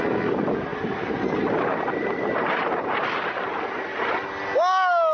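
Wind rushing over the microphone and rolling noise while riding fast along a street, then a loud drawn-out yell that rises and falls in pitch near the end.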